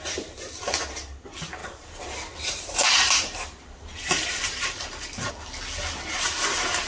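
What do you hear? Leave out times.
Hands tearing open a taped cardboard shipping box.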